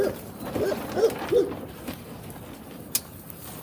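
Young puppies giving about five short yips with a rising-and-falling pitch while play-fighting, in the first second and a half, then going quieter.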